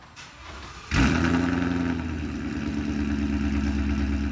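A Ford Mustang's 5.0 V8 is started about a second in. It flares briefly on start-up, then settles into a steady, loud idle. Before it fires, a garage door opener runs faintly.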